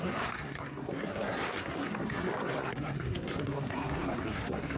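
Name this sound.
water splashing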